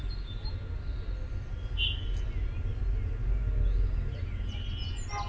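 A few faint bird chirps, about two seconds in and again near the end, over a steady low rumble.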